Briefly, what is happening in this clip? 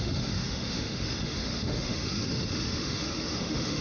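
Czech passenger train running slowly over curving track, with steady wheel and rail noise and clacking over rail joints and points.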